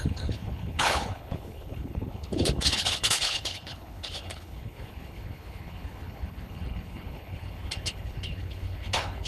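Scattered sharp metallic knocks and clicks from tie-down straps and ratchets being worked on a car-hauler trailer while cars are strapped down, with a clatter about two and a half seconds in and the loudest knock near the end. Under it, a steady low rumble of wind on the microphone.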